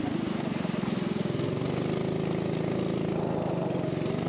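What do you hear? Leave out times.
Racing kart engine running hard.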